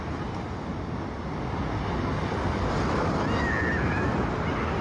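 Sea surf washing onto a beach, mixed with wind noise on the microphone. It swells louder about two and a half to three and a half seconds in as a wave comes in.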